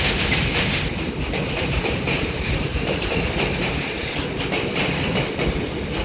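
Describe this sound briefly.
Long freight train of container flat wagons rolling past, the steel wheels running on the rails with a steady, continuous rumble.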